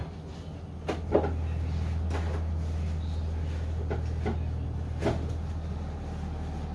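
A steady low hum that grows louder about a second in, with several sharp knocks and clicks over it, the loudest near the start and another about two-thirds of the way through.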